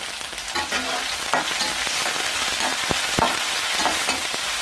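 Sliced onions and green chillies sizzling in hot oil in a metal kadai: a steady hiss, with a spatula scraping and stirring against the pan.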